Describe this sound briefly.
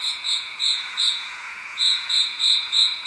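Night chorus.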